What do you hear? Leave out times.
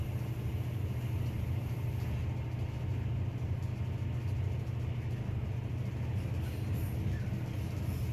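The EMD 8-645 two-stroke diesel engine of an EMD GL18B locomotive running with a steady low drone, heard from inside the cab.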